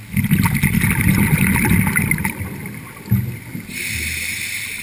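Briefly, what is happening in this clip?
Scuba diver breathing through a regulator underwater: a hiss on each inhalation.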